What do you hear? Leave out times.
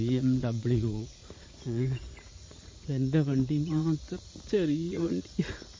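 Steady high-pitched chirring of insects in the background, heard under a man talking.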